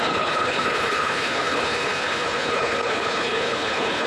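Truck chassis running on an end-of-line roller test stand: tyres and rollers spinning with a steady mechanical whine over a rushing noise, the pitch sinking slightly.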